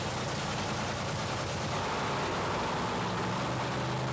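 Drag racing car's engine running loud and rough with a crackling note, steadying into a more even idle near the end.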